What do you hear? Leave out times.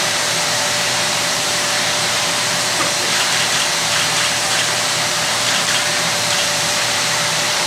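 Spray-tan airbrush machine's turbine blower running steadily, pushing air down the hose to the handheld spray gun: a constant rush of air with a steady whine.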